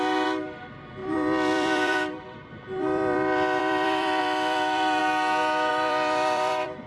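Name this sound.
train horn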